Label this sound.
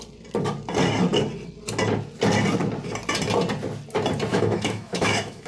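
spoon stirring pot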